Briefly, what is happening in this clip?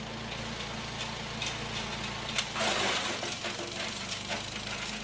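The 11-horsepower engine of a Zenoah SR110-1 self-propelled chipper-shredder running steadily.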